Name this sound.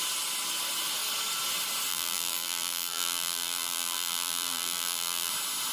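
electric drill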